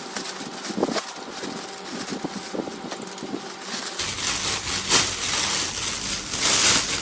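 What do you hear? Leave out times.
Clear cellophane gift wrap rustling and crinkling as the ribbon is untied and the wrap is pulled open, with scattered small handling clicks.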